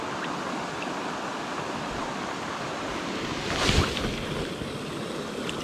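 Steady rush of shallow stream water swirling around the angler's legs, with one loud splash about four seconds in as the brown trout is dipped into the water.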